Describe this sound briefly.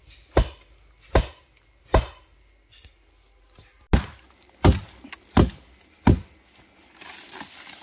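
Wooden stakes being pounded into the ground.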